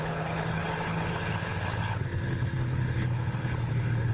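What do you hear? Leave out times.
An 850 hp 1968 Firebird drag car's engine, heard from inside the cabin. It runs at a steady low idle.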